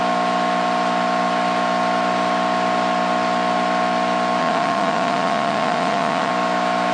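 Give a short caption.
Handheld hot air gun blowing steadily, a constant whir of its fan motor with a hiss of hot air, used to add heat to a circuit board on a griddle during BGA reflow.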